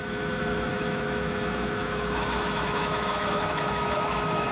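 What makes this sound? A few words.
band saw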